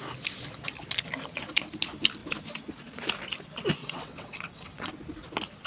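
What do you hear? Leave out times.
Close-miked eating sounds: a person chewing and smacking their lips over mouthfuls of blended fava bean mash (ful) and flatbread, a continuous run of irregular clicks and smacks.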